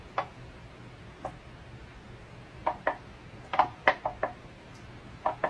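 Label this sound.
canvas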